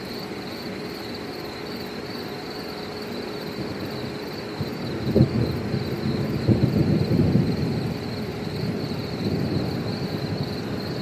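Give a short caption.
Thunder from a nearby thunderstorm.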